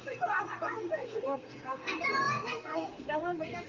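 Indistinct voices of children and adults talking over one another in a busy indoor space, with a higher-pitched voice standing out about two seconds in.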